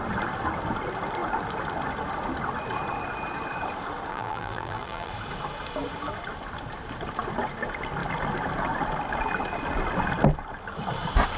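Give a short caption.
A scuba diver's breathing underwater through a regulator: a steady watery hiss.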